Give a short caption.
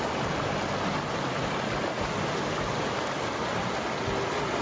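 Shallow river rapids rushing over rock slabs and boulders: a steady, loud rush of churning water.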